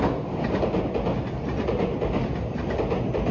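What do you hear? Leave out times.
JR West 227 series five-car electric train passing through at speed.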